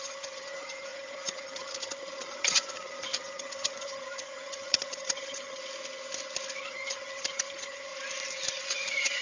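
Graphite pencil drawing light strokes on paper: faint, irregular scratches and ticks of the lead, over a faint steady hum.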